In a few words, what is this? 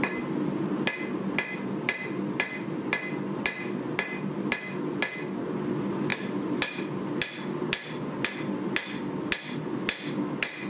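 hammer on anvil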